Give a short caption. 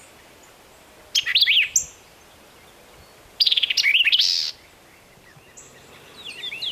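Birdsong.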